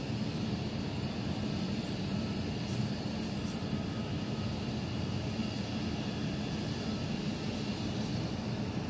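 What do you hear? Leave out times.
Power plant machinery running with a steady low rumble and a few faint steady tones above it.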